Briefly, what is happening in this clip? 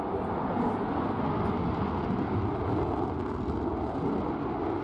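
Lockheed Martin F-35B's single F135 jet engine in afterburner during a display pass.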